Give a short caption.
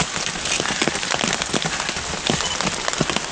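Rain falling: a steady hiss with many irregular sharp taps of drops landing close by.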